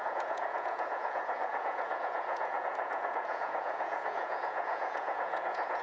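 LGB garden-scale model train running on brass track, its electric motor and gears whining steadily with a rapid, even rhythmic pulse from the wheels, heard close up from a camera riding at the front of the train.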